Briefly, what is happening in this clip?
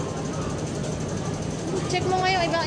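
Steady hum and background noise of an underground metro station concourse.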